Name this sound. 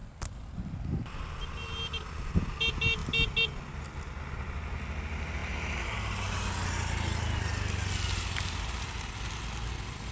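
bus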